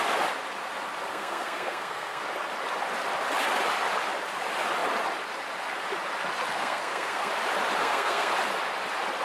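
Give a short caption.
Sea waves washing against a stone shore.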